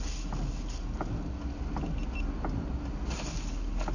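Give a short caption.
Car cabin noise in slow traffic on a wet road: steady low engine and tyre rumble.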